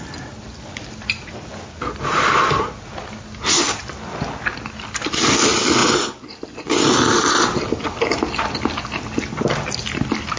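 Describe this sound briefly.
A person slurping and chewing spicy instant ramen noodles, mouth sounds close to the microphone: a few long wet slurps.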